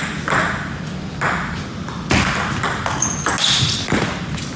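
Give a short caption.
Table tennis rally.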